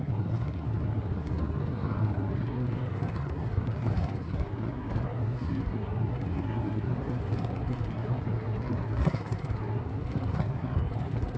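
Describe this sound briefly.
City bus running steadily along the road, heard from inside the passenger cabin.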